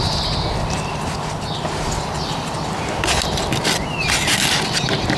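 Light clicks and taps from hands fitting a silicone plug and rubber washers onto the threaded steel bar of a bait pump plunger, most of them bunched in the second half, over low, steady background noise.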